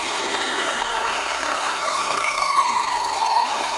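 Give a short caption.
Abrasive chop saw cutting through steel with a steady, loud grinding whine.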